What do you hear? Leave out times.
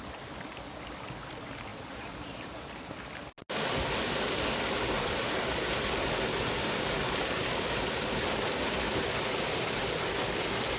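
A small stream flowing over rock.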